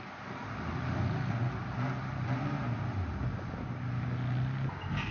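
Heavy-equipment diesel engine running steadily, with a brief hiss about five seconds in.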